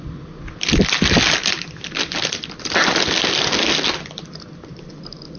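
Plastic packaging crinkling in two bursts as a wrapped bag is handled and set down. The first burst has a few dull thumps.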